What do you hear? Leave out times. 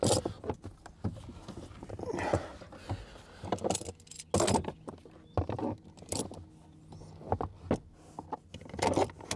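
Metal hand tools clinking and clattering as they are sorted through in search of the right one.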